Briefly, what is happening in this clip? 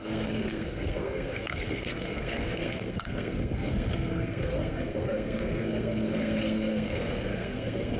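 Skis scraping and carving on packed snow, with wind rushing over the microphone, swelling and fading with each turn.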